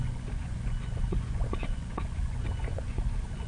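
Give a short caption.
Wooden pestle (ulekan) grinding kedondong leaves for sambal in a black cobek mortar.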